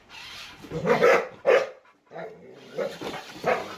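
Pit bull barking at a remote-control toy backhoe: several sharp barks in two bunches, one about a second in and another near the end.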